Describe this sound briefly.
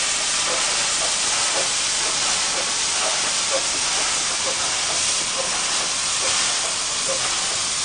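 Steady hiss of escaping steam from LB&SCR Terrier 0-6-0T tank locomotives.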